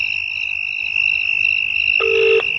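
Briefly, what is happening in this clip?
Crickets chirping.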